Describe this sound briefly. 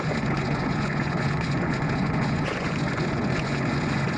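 Steady, unbroken riding noise from an action camera on a moving bicycle: wind on the microphone mixed with rolling and road noise, with a faint steady hum throughout.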